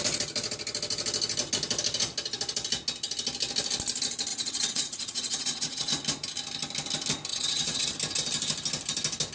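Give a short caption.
Wood lathe spinning a firewood blank while a hand turning tool cuts it down to a cylinder: a loud, rapid chattering rasp of steel cutting wood.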